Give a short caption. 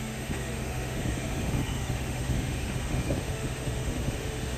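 Diesel power pack of a self-propelled modular trailer running steadily as the trailer creeps under the locomotive, with a higher steady tone that shifts up and down in pitch a few times. Wind buffets the microphone.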